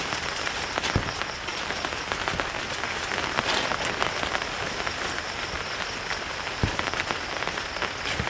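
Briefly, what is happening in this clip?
Heavy rain falling steadily, with a few sharper drop hits standing out now and then.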